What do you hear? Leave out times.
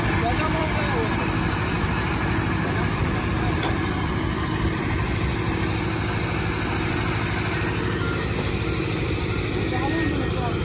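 Rebar bending machine's electric motor and gearbox running with a steady hum, with a few sharp clicks and knocks.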